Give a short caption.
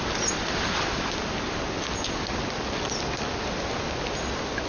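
Small wood-burning stove's fire crackling faintly over a steady hiss, with scattered sharp pops.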